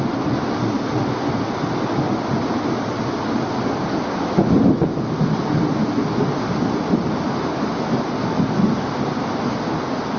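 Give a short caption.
Heavy rain pouring down steadily as a KRL electric commuter train runs past the platform.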